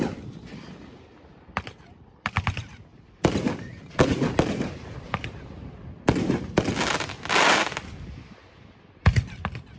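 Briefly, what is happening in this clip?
Aerial fireworks going off one after another.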